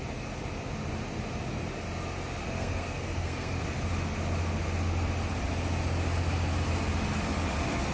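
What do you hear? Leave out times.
DSB MR diesel multiple unit pulling away under power, its diesel engines running with a deep, steady drone.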